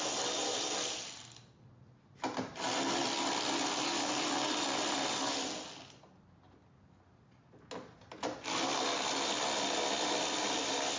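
Cordless drill-driver running, stopping about half a second in, then running twice more for about three seconds each as it backs out 10 mm hex-head bolts. Short clicks come in the pauses between runs.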